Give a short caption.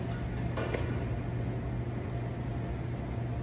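A steady low machine hum with a few scattered sharp clanks of gym equipment.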